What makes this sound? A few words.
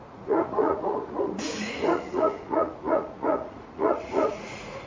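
dog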